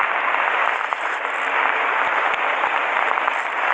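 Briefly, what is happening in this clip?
Heavy rain falling: a dense, steady hiss of countless small ticks.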